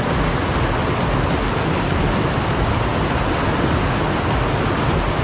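Steady rush of white water pouring over a shallow, rocky river rapid.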